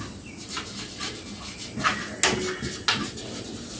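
Marker pen writing on paper: faint, brief scratchy strokes, a few of them standing out, as a word is written.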